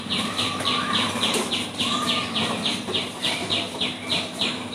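A bird chirping faintly in a fast, even series, about three short chirps a second, stopping shortly before the end.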